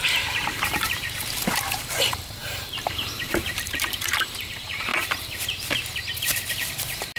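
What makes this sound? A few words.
water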